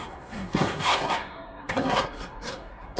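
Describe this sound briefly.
A new stainless steel heat shield being fitted into a Napoleon Prestige P500 gas grill, scraping and clacking against the grill's metal in a run of irregular scrapes and sharper knocks.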